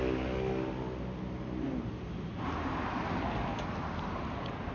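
Street traffic passing: a vehicle engine's hum fades away in the first second, then a car goes by, its tyre and engine noise swelling about two and a half seconds in.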